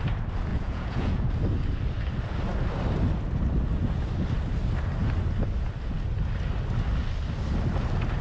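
Wind buffeting the microphone of a camera carried by a skier moving downhill, a loud steady rumble, with a hiss of skis sliding on snow underneath.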